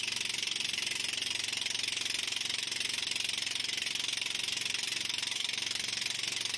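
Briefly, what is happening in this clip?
Motorboat engine running steadily at speed while towing, under a constant hiss of wind and water.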